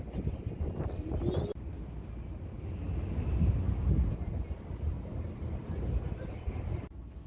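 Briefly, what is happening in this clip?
Street ambience: a steady low rumble of traffic and wind on the microphone.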